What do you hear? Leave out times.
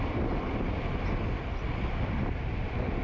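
Wind buffeting the microphone over the steady rumble of a HyperScrambler 2 e-bike being ridden.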